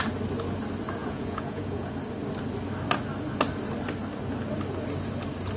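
Three sharp little clicks of a screwdriver against screws and the metal-and-plastic chassis of an opened laptop: one just after the start, then two about half a second apart a little after three seconds. A steady low hum runs underneath.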